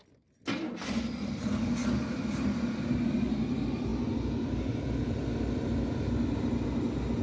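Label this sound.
motorhome engine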